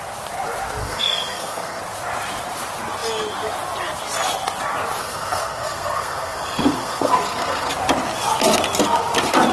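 Clunks and knocks from a garden tractor's sheet-metal body and seat as a person climbs on and settles into the seat, the two loudest near the end about a second apart. Behind them, quiet outdoor air with a few faint bird chirps.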